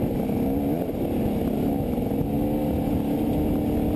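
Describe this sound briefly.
Dirt bike engine running hard at trail speed, heard from the rider's helmet, its revs rising and falling with the throttle.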